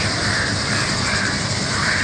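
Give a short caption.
A huge flock of small birds wheeling in a murmuration, calling all at once as a dense, continuous chatter of countless overlapping calls.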